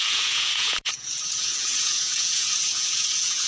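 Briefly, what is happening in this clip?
Dry leaf litter crunching and rustling under bare feet as a person walks and moves through brush, over a steady high-pitched insect buzz.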